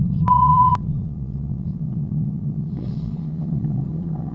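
Supercharged Ford Coyote 5.0 V8 running low and steady, a deep rumble as the car rolls slowly after the race. About half a second in, a single steady half-second beep, like a censor bleep, cuts over it.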